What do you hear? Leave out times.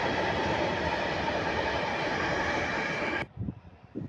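Freight train of open-top wagons rolling past close by: a steady, loud rumble of wheels on the rails.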